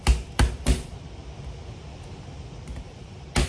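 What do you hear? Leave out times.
Sharp taps and knocks of hands, cards and small craft supplies on a tabletop cutting mat: a couple of light taps.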